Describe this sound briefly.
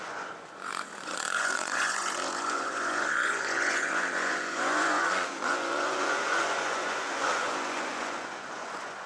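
Motocross bike engine, recorded from the rider's own bike, revving up and falling back again and again as it accelerates and shifts along the track.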